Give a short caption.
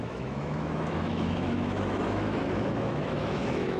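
Street traffic passing close.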